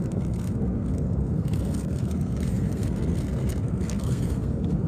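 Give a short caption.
Steady low rumble of a moving vehicle heard from inside its cabin, with a few light clicks over it.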